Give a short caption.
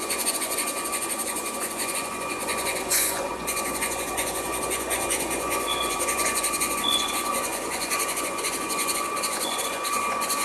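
Coloured pencil scratching on paper in steady shading strokes, over a faint steady high hum.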